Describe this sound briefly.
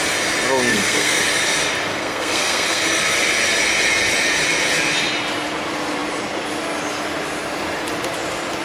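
Electric multi-rip circular saw machine (Perun MDS-170, twin 45 kW motors) sawing a squared cant into a beam and edged boards: a steady high-pitched whine of the blades in the cut, dipping briefly now and then, over a lower motor hum.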